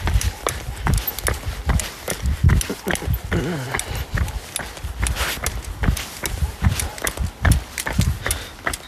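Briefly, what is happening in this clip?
Footsteps and phone-handling noise: irregular sharp clicks and soft low thumps, as of someone walking with a phone held close to the microphone.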